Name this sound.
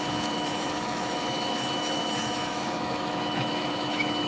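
wood lathe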